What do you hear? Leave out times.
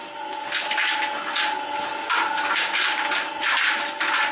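Fast, irregular knocks and scrapes of handling work over the steady hum of a running machine, which holds several tones.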